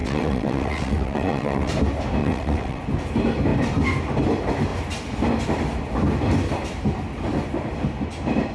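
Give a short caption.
Interior running sound of a JR KiHa 110 series diesel railcar on the move. A steady low rumble from the car's engine and running gear is heard, with the wheels clicking repeatedly over rail joints.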